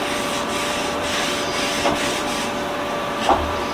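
A stain-soaked cloth rag rubbing along a wooden leg in a series of quick wiping strokes, over a steady background hum. A small knock comes about two seconds in and a louder single knock about three and a half seconds in.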